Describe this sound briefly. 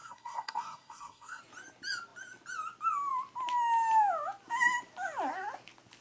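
Three-week-old Pyrenean Shepherd puppy whining: a run of short high cries that rise and fall in pitch.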